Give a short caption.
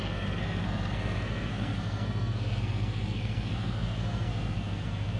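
Mahindra 235 tractor's diesel engine running steadily under load as it pulls a fully loaded trolley.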